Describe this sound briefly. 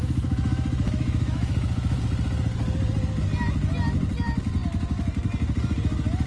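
Off-road vehicle engine running steadily near idle close by, a dense, even low rumble with no revving. Faint voices can be heard behind it.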